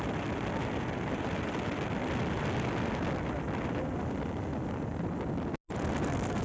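Loud, steady wind rumble on the microphone mixed with vehicle noise. The audio cuts out completely for a split second about five and a half seconds in.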